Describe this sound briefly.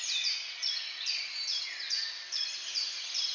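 Small birds chirping and twittering in a dense run of quick, high-pitched notes, growing louder and softer in bursts.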